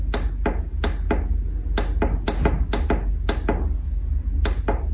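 Ninja two-basket air fryer's control panel giving about a dozen short, sharp beeps, one per button press, in quick runs as the cooking time is set.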